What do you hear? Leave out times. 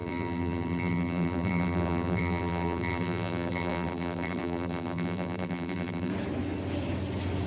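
Crossing bell ringing steadily at a gated railroad crossing while a Canadian Pacific freight train approaches.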